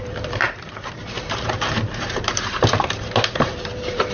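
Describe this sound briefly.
Cardboard and plastic doll packaging being handled as a doll is worked loose from its box backing: a scatter of small clicks and taps.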